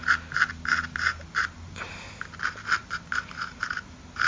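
HB graphite sketch pencil drawing on a primed canvas panel: a run of short scratchy strokes, with a brief pause about two seconds in.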